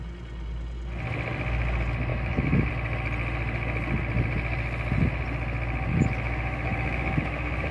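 Tractor engine running steadily, heard from inside the cab, with a steady high-pitched whine that comes in about a second in and a few light knocks.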